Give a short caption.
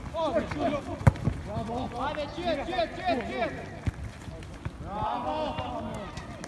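Footballers running and playing the ball on a grass pitch.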